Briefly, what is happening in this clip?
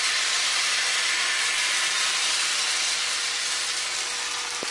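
Blini batter sizzling in a hot nonstick frying pan, loudest just after the batter is poured and fading steadily as the thin pancake sets.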